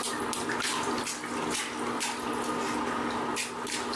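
Bathwater in a tub: a run of small splashes and drips over a steady background hum.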